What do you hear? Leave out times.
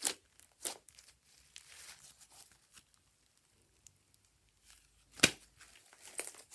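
Glossy slime being squeezed, stretched and folded by hand, giving irregular clusters of crackling pops and squelches as trapped air bursts.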